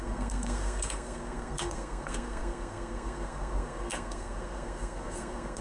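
A handful of separate, sharp computer mouse clicks, irregularly spaced, over a steady low hum.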